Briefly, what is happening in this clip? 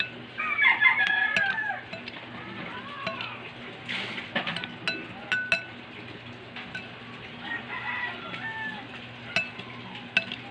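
Metal spoon stirring chopped raw shellfish in a ceramic bowl, with irregular sharp clinks of spoon on bowl throughout.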